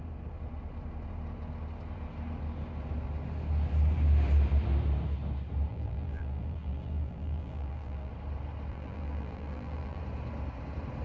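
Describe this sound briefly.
Heavy truck's diesel engine heard from inside the cab, a steady low drone as the truck rolls slowly down a mountain grade in traffic.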